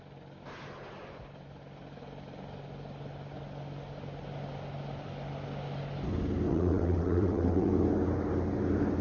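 Mil Mi-28 twin-turboshaft attack helicopter running: rotor and engine noise with a low hum that grows steadily louder, then about five and a half seconds in it turns abruptly louder with a steady low drone and a fast flutter from the rotor.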